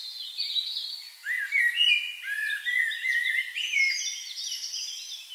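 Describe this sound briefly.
Birdsong.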